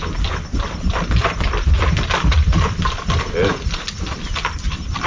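Hoofbeats of a young colt running around a training circle on soft ground: a quick, irregular run of dull strikes.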